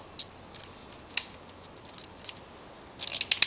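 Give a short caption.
Scattered sharp clicks and clinks of hand tools and ignition parts being handled in an engine bay while spark plugs and ignition coils are refitted.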